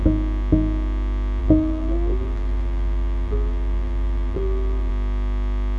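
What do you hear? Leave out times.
Double bass played in sparse plucked notes over a steady electrical hum.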